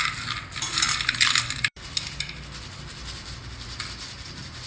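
Dry-roasted peanuts clattering and scraping against a stainless steel pan as they are rubbed by hand to loosen their skins. About two seconds in the sound cuts off sharply to a quieter, steady rustle with faint clicks.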